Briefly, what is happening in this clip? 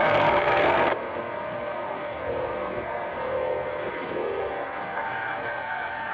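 Car engine held at high revs during a smoky burnout, very loud and steady in pitch.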